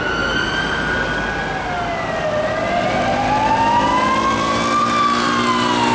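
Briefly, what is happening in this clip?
Emergency vehicle sirens.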